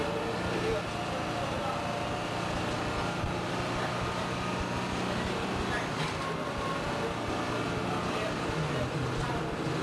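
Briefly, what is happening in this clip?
Detroit Diesel 6V92 two-stroke V6 diesel of a 1993 Orion V transit bus heard from on board, running steadily under way.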